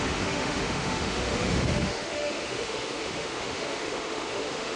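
Artificial rock waterfall pouring into a pool: a steady, very noisy rush of falling water. A low rumble under it stops about two seconds in.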